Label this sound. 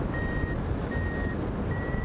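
variometer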